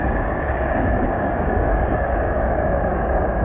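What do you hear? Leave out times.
Boeing 747-400 freighter's four jet engines on landing rollout just after touchdown: a loud, steady jet rumble with a high whine that slowly falls in pitch.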